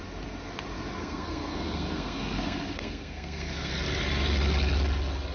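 A motor vehicle passing on a street: an engine rumble and road noise that grow louder, peak about four and a half seconds in, then fade.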